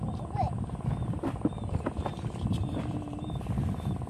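Open-air ambience: a steady low rumble with indistinct voices, and faint short high chirps scattered through it.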